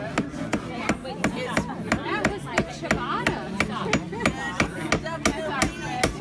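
A child hammering a nail into a wooden birdhouse board with a claw hammer: quick, even taps, about three a second.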